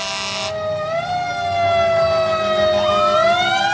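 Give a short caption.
Several fire truck sirens sounding at once, their overlapping wails sliding slowly up and down in pitch.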